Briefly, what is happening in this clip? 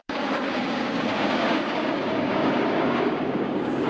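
Jet noise from the US Air Force Thunderbirds' F-16 Fighting Falcons flying over in a four-ship formation.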